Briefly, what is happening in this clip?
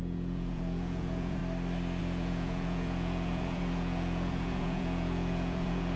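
Dark ambient drone.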